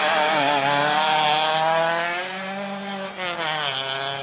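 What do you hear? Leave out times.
Hillclimb rally car engines revving hard. Each engine note climbs steeply, drops sharply at gear changes and braking, and climbs again, over and over as the cars pass one after another.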